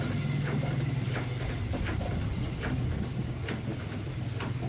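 An idling engine's steady low hum, with a light click repeating about every three-quarters of a second.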